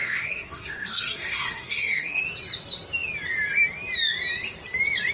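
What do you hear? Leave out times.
Chorus of several birds chirping and whistling, their calls overlapping without a break, with a lower, short falling call now and then.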